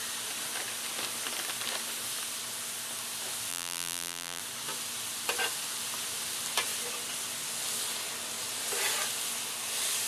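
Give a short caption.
Cauliflower rice, diced chicken, peas and carrots sizzling steadily on a hot homemade flat-top griddle.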